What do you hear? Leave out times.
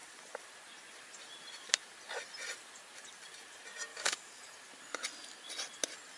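A small metal utensil scraping and tapping in a frying pan as a pancake is loosened and turned, giving about a dozen irregular light clicks and scrapes.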